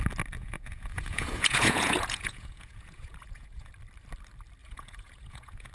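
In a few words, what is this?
dog swimming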